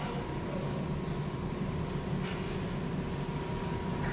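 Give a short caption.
Steady mechanical hum and rush of an ice rink's ventilation machinery, with a thin steady high tone running through it.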